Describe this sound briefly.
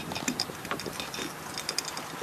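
Light clicks and clinks of a fishing hook and terminal tackle being handled while the hook is rebaited with cut gizzard shad.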